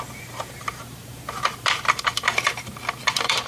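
Light clicks and taps of hard plastic toy parts being handled against a plastic toy house: a few scattered clicks at first, then a quick irregular clatter from about halfway in.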